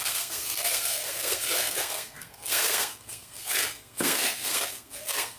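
Sheets of wrapping material rustling and crinkling as they are handled and folded, in a series of irregular swishes.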